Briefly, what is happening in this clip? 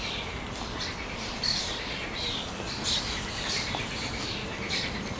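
Mute swan cygnets peeping.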